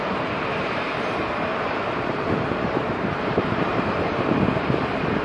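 Steady outdoor background noise, an even rumbling hiss with no clear engine tone, and one brief knock about three seconds in.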